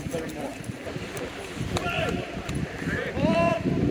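Rugby players' voices carrying across the field, faint and scattered at first. Near the end comes one long, loud shouted call that rises and then holds its pitch.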